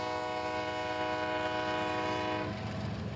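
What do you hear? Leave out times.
Air horn of a CSX diesel locomotive leading an autorack freight train, sounding the grade-crossing signal.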